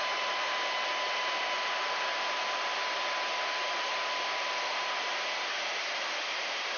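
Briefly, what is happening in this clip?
Steady cockpit noise of a Cessna Caravan in flight: an even hiss from the single turboprop engine and the airflow, with faint steady whining tones over it.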